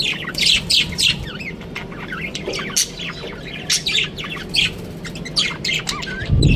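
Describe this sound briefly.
Budgerigars chirping and chattering without a break: many short, quick, overlapping chirps.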